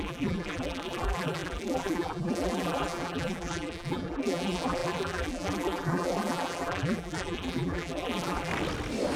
Sound effects > Human sounds and actions
• I selected many burps and farts and I improved the quality of the sound via WaveLab 11's restoration. • I created an enhanced stereo experience by merging one stereo channel with one channel delay, one slightly different only-left audio file and one slightly different only-right audio file • I created one copy 4.5 semitones low-pitched and one copy 6.5 semitones low-pitched. • I used different AutoPan settings per channel in the mergedown. I improved and enriched the file in many mixdowns and I blended variations. It's a typical cesspit death metal intro/outro. ______________________________________________ Please mix diarrhea sounds with knife sounds to create a realistic evisceration sounds.